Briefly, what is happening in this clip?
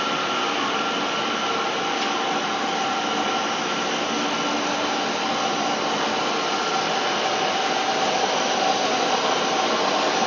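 PVC foam board extrusion line running.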